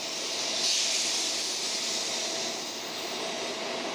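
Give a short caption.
N700 series Shinkansen pulling out of the station and gathering speed, a steady rumble of its cars rolling past the platform.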